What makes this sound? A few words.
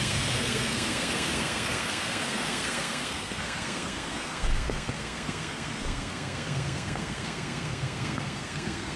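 stream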